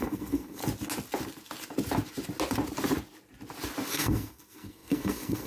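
Cardboard gift box being handled and lifted out of a cardboard shipping carton: scattered taps, scrapes and rustles of card against card, with one louder thump about four seconds in.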